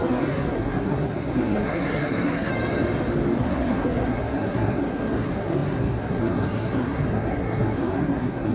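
Indoor shopping-mall ambience: a steady low rumble with indistinct voices echoing in a large hard-floored hall, a voice briefly clearer about one and a half to two and a half seconds in.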